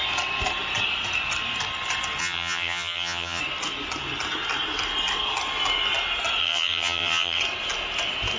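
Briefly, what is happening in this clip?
Model railway spoil train of loaded hopper wagons running along its track, heard from on board, with a steady rapid ticking of wheels on the rails.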